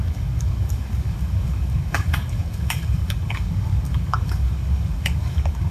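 Scattered small clicks from a long-tailed macaque grooming her infant's fur at close range, irregular and several a second at times, over a low steady rumble.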